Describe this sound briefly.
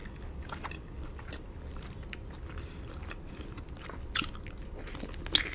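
Close-miked mouth sounds of a person eating rice with palava sauce and chicken drumstick by hand: chewing and biting, with wet smacks and sharp clicks scattered throughout.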